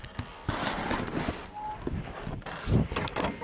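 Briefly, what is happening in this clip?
Footsteps, clothing rustle and knocks from a camera carried by someone walking out of a door and down steps.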